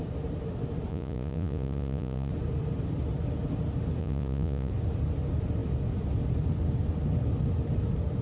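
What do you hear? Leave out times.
Steady low rumble and hiss heard from inside a car's cabin as the car rolls slowly out of a car wash tunnel, with a faint steady hum underneath.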